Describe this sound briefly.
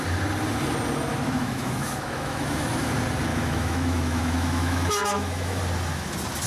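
Diesel engines of articulated lorries, among them a Scania and a Renault T, running as the trucks drive past one after another, their low engine note changing as each goes by, over tyre and traffic noise.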